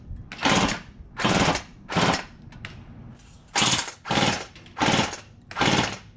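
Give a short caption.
ARES PPSh-41 electric-blowback airsoft gun firing on full auto.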